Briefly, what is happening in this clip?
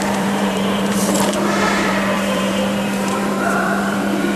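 Steady low electrical hum, with a few faint scratches of a pen drawing lines on paper.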